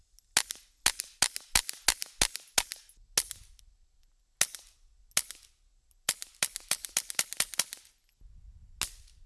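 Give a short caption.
Suppressed Ruger Mark IV .22 LR pistol firing 40-grain Aguila rounds: sharp, short cracks in quick strings of several shots, with brief pauses between strings.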